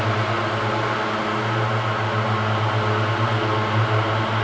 Taipei Railway Workshop, Taiwan - Sprayed with disinfectant
Sprayed with disinfectant, Disused railway factory
Zoom H2n MS + XY